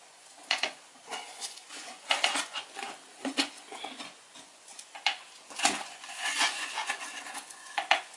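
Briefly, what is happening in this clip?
Hands working inside an empty wooden subwoofer cabinet to free its glued-in amplifier module: irregular clicks, taps and scraping.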